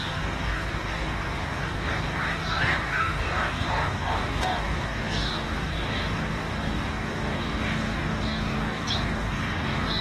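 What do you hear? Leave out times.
Birds calling outdoors: many short, high chirps scattered throughout, over a steady low rumble.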